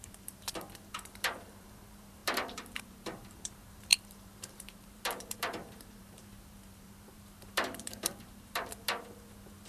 white frost melts and drips down from the roof